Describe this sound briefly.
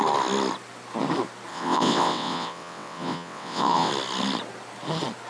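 Mock snoring voiced by a person.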